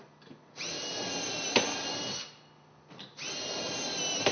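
Cordless drill with a 5/16-inch bit drilling holes through a duct flange via a drilling jig, in short runs of about a second and a half with a steady whine. One run ends just after the start, another comes about half a second in, and a third starts about three seconds in. A sharp click falls partway through the second and third runs.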